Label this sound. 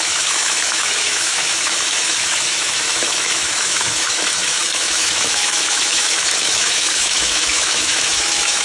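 frying oil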